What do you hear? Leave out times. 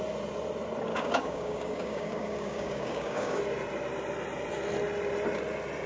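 Tata Hitachi EX200LC hydraulic crawler excavator working: its diesel engine runs steadily, the pitch sagging and rising as the hydraulics take load while the bucket digs and dumps soil, with a few short knocks.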